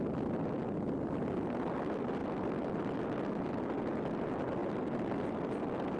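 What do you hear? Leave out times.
Hurricane-force wind blowing hard over the microphone: a loud, steady rushing roar of wind noise.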